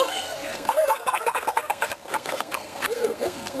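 Laughing voices and short exclamations, mixed with rustling and knocks from the camera being handled.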